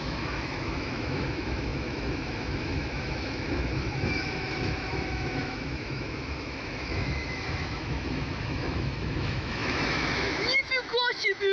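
Steady low rumble and rattle of a moving electric commuter train, heard from inside the carriage. Near the end a person bursts into loud laughter, several quick bursts that are louder than the train.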